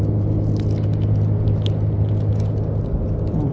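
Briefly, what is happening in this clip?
A steady low motor hum, with a few faint clicks as fishing pliers work a hook out of a fish's mouth.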